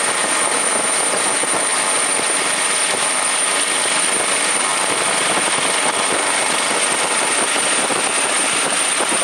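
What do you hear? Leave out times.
Helicopter noise heard from on board: a loud, steady rush of engine and rotor noise with a thin, high, steady whine over it.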